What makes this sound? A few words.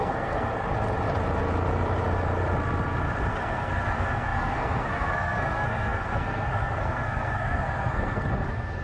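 ATV engine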